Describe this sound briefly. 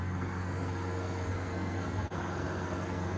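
Bobcat compact track loader's diesel engine running steadily as it works a hydraulic post-hole auger into frozen ground.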